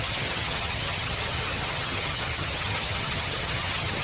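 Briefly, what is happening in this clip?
Heavy rain falling steadily on pavement and puddles.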